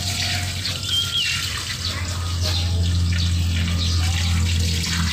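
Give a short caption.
Rustling and crackling of weeds and leafy stems being pulled up by hand, a scatter of short crackles.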